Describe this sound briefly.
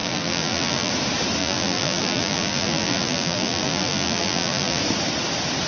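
Swollen, muddy floodwater pouring over a low dam in a loud, steady rush, the river running in flood.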